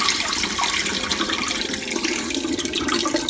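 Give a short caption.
Rice-rinsing water being poured out of a rice cooker's inner pot into a sink.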